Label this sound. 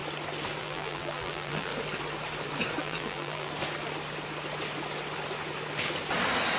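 stream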